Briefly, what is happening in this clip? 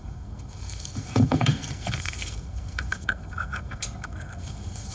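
A metal pick taps, clicks and scrapes against the plastic retaining clip and hose fitting on a coolant expansion tank as the clip is released.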